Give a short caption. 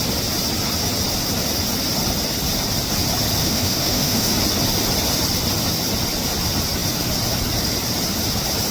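Cicadas droning steadily and high over the even rush of a mountain stream.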